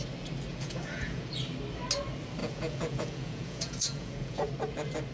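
Young roosters clucking, among a scatter of short sharp clicks, the loudest about three and a half seconds in.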